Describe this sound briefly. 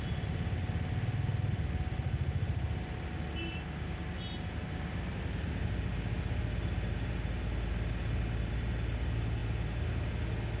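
Engines running in a busy street that the toy-train tracks share with cars and jeeps, a steady hum, broken by a few short horn toots.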